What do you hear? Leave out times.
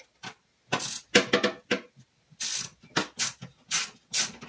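Socket ratchet clicking in quick runs of sharp ticks, turning a 10 mm bolt.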